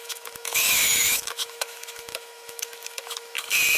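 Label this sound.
cordless drill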